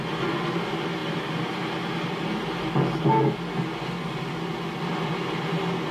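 Ghost boxes, radios rapidly sweeping through stations, mixed with white noise and played through a speaker: a steady hiss of static with brief chopped fragments of radio sound, the clearest about three seconds in.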